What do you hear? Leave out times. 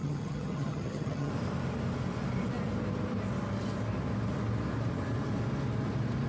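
City bus interior on the move: a steady low engine and road drone with a few sharp rattling clicks.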